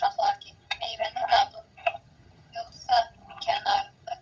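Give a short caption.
Speech throughout, heard through a small device speaker, with a thin sound that lacks the lower tones of the voice.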